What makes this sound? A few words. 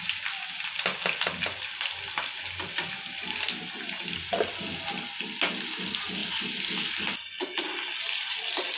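frying food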